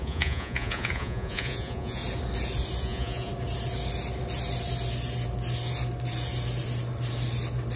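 Aerosol can of Plasti Dip spraying in a run of hissing passes, each broken by a brief pause, as a coat of rubber coating goes onto a car's rear wing. A steady low hum sits underneath.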